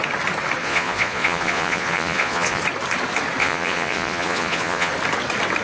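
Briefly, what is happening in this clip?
Audience applauding steadily in a standing ovation, a dense patter of many hands with a few nearby claps standing out sharper.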